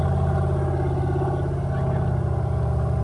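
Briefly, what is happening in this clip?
A race Jeep's LS V8 engine running as the Jeep drives along a sandy trail.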